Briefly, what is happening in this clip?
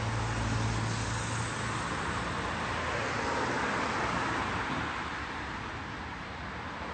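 Street traffic: a steady flow of cars passing.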